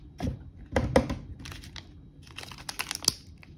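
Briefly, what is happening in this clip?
A plastic KitKat wrapper being torn open and unwrapped by hand.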